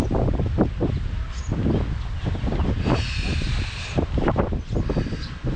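Wind buffeting the camera's microphone: a loud, steady low rumble broken by irregular gusts. A brief high-pitched sound rises over it about two and a half seconds in and lasts about a second.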